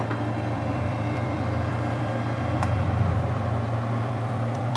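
A steady low hum runs throughout. Near the end, a hand pepper mill being twisted sets off a quick, even run of sharp grinding clicks, about five a second.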